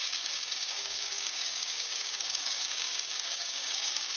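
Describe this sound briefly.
Karli (silver bar fish) pieces shallow-frying in hot oil: a steady sizzle, with a few light clicks of steel tongs turning the pieces.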